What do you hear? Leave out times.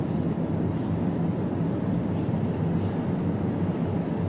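Steady low rumble of an approaching KTM ETS electric train, with a few faint clicks.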